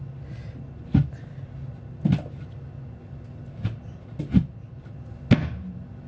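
Irregular knocks and clacks of IKEA Alex drawer-unit panels and parts being handled and fitted together during flat-pack assembly, about seven sharp knocks over a steady low hum.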